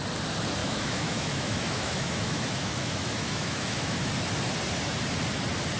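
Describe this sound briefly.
Muddy flash flood and debris flow pouring down a hillside.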